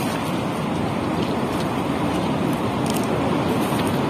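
Steady rush of surf and wind on a stony beach, with a few sharp clicks of pebbles and coral stones knocking together as sand is scooped up by hand.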